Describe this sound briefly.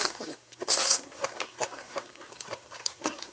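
Close-miked eating of budae-jjigae with ramen noodles: four loud slurps of noodles spread through, with chewing and crunchy mouth noises between them.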